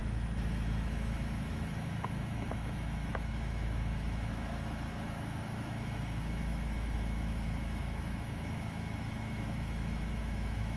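Outdoor air-conditioner or heat-pump unit running with a steady low mechanical hum. A few light clicks come about two and three seconds in.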